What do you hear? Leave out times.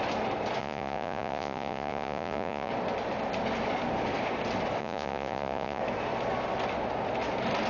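Onboard running noise of a moving road vehicle: a steady, rattly rumble of engine and road. Short clicks run through it.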